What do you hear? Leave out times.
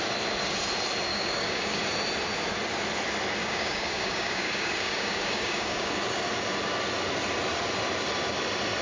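The turbofan engines of a small twin-engine business jet run at taxi power as a steady jet rush.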